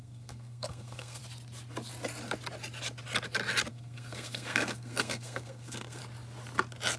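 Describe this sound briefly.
A cardboard model box being handled.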